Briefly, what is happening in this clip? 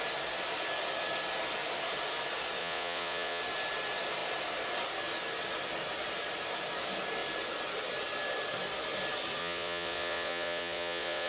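Handheld hair dryer running steadily while drying a wet saluki's coat: a constant rush of air with a thin, steady high whine.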